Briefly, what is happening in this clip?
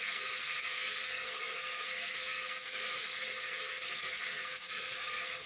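Compressed-air gravity-feed paint spray gun hissing steadily as it sprays paint.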